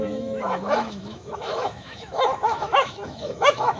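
Several village dogs fighting, snarling and barking in short irregular bursts. A long held whine comes in the first second and a half.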